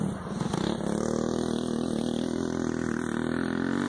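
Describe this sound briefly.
Go-kart engine running hard around a dirt track.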